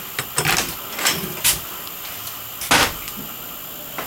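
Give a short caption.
Clicks and knocks from a travel trailer's interior door being handled and opened.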